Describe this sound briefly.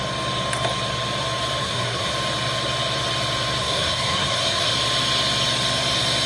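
Steady machine hum and hiss, like a running fan.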